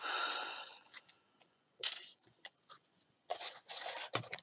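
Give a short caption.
Paper and card being handled on a craft table: a run of short, irregular rustles, scrapes and taps.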